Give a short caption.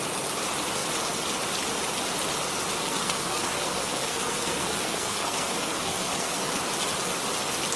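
Rain ambience: steady rainfall, an even hiss that does not change.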